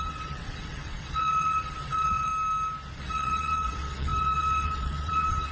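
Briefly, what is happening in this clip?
Tractor-mounted tree-shaker harvester's engine running with a steady low rumble.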